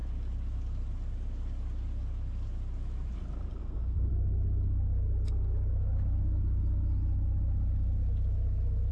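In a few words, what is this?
boat engine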